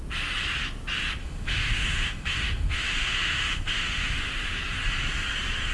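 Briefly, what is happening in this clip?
Spray gun on a roofing spray rig hissing as the roof is sprayed, stopping briefly several times as the trigger is let off.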